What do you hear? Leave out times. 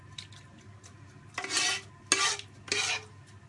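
A metal spoon scraping and knocking against a pan as thick meat sauce is scooped out and dropped onto lasagne sheets: a dozen short scrapes and clinks.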